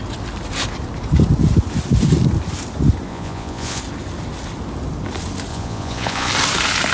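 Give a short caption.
Soil and plants being worked by hand while digging Chinese artichoke tubers out of a raised bed.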